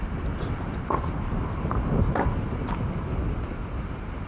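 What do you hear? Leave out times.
Tennis ball being struck by rackets and bouncing on a hard court in a baseline rally.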